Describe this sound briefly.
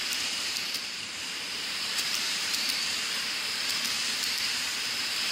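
Model railway container wagons rolling past on the track: a steady high hiss of the wheels with many small clicks running through it.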